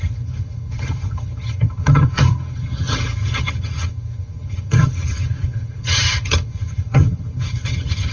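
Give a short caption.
Paper towel rubbing and crinkling against the plastic case and display window of a vintage Panasonic calculator, faint and uneven.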